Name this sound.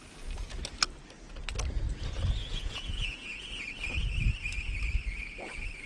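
fishing reel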